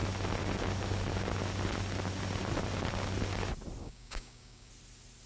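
Old film soundtrack noise: hiss and crackle over a steady low hum. It fades out about three and a half seconds in, then a single sharp click is followed by near silence.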